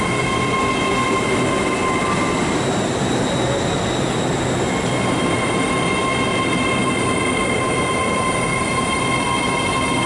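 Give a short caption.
GWR Class 800 Intercity Express Train moving slowly along the platform, its running noise carrying steady high-pitched squealing tones.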